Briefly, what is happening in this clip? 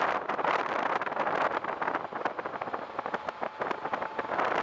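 Wind rushing and buffeting over the microphone of a camera on a Suzuki Bandit 1250 motorcycle riding at road speed, with the bike's engine running underneath. The rush swells and eases slightly as the bike goes through the curves.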